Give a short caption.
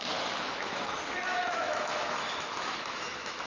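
A futsal ball being kicked and bouncing on a wooden gym floor, with the sharp knocks echoing in a large hall.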